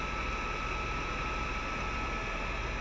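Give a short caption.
Tour helicopter in cruise flight, heard from inside the cabin: a steady deep drone of rotor and engine with a constant thin high whine over it.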